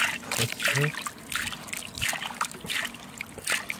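A hand scooping and sloshing through muddy water and wet sand in a dug hole on a beach, making a run of irregular wet splashes.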